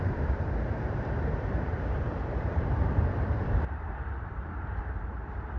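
Wind buffeting an outdoor microphone: a steady rushing noise with a gusty low rumble, dropping somewhat about three and a half seconds in.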